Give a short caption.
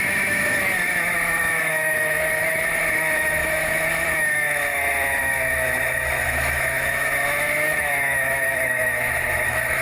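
Racing kart engine heard on board at racing speed, its pitch climbing on the straights and dropping as it slows into corners, over and over.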